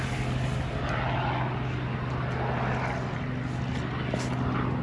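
A steady, low engine drone that holds one pitch and fades out near the end.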